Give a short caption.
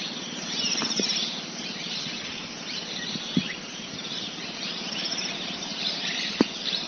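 Insects trilling steadily at a high pitch, with faint scattered bird chirps.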